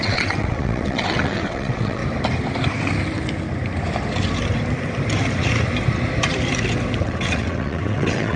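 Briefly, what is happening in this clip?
Mitsubishi dump truck's diesel engine running at low speed as the truck manoeuvres, with scattered clanks and knocks.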